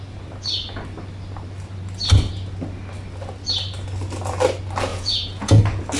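Bar-type plastic heat sealer clacking shut twice on shrink film, each a sharp click with a low thump, amid light crinkling of the plastic. A bird chirps repeatedly in the background, a short high chirp about every second and a half.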